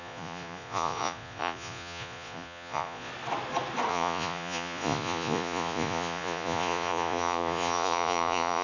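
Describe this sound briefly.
Hand work on a steel plate.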